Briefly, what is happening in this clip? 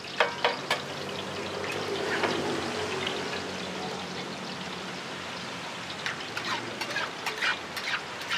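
Martabak frying in shallow oil on a wide flat iron pan.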